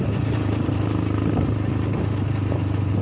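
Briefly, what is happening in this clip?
Motorcycle engine running at a steady road speed, with road and wind noise and the engine of a bus travelling just ahead.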